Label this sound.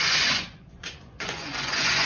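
cordless driver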